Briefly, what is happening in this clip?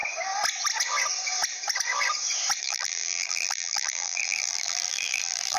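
Quail calling.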